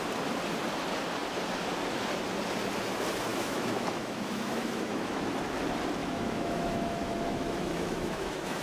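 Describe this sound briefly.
Waves and boat wake splashing, with wind buffeting the microphone and the outboard motors of passing boats running faintly underneath.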